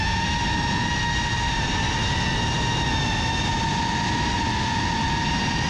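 GEPRC CineLog35 cinewhoop drone in flight, its brushless motors and propellers making a steady high whine that holds nearly one pitch, heard through the camera mounted on the drone.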